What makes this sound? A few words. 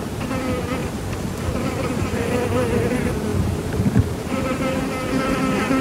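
insect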